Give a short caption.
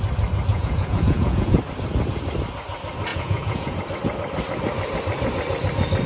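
Royal Enfield Classic's single-cylinder engine idling with an even low pulse.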